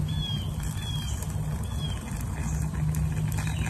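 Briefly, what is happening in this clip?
Small wood fire crackling in a folding steel twig stove, with scattered light crackles over a steady low rumble. Birds chirp in the background in repeated short bursts of quick falling notes.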